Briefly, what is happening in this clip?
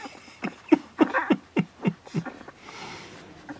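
Twelve-day-old Akita puppies squeaking and whimpering while they nurse and jostle at their mother's teats.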